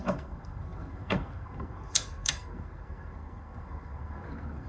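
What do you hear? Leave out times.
Click-type torque wrench tightening camber-plate mounting nuts to 24 newton meters.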